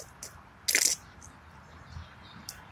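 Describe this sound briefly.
A person drinking from an aluminium can.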